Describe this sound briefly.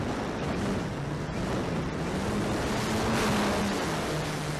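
RC aerobatic airplane's motor and propeller heard from an onboard camera. The pitch rises and falls as the throttle changes.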